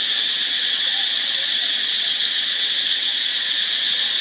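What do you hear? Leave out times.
Steady chorus of insects: an unbroken high-pitched drone that keeps an even level throughout.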